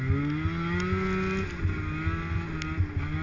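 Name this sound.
snowmobile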